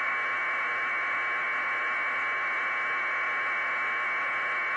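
Steady hiss of static, a flat unchanging band of noise with no events in it.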